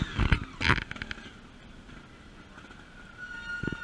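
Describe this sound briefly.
Trials motorcycle engines revving in short bursts, pitch rising and falling several times as the bikes are ridden up a muddy section.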